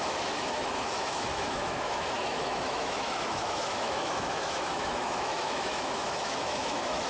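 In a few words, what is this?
freight train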